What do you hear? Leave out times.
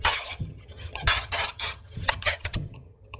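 Seam tape being pulled off its roll in a series of short, noisy pulls as it is run down a house-wrap joint.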